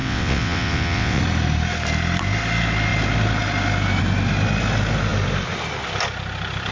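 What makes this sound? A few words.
car engine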